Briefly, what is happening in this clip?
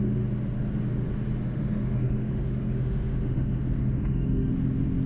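Car engine and road noise heard from inside the cabin: a steady low drone whose pitch shifts a few times as the car changes speed.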